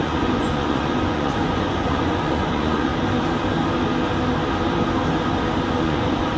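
Laminar flow hood blower running steadily, an even whirring rush with a few faint steady tones in it.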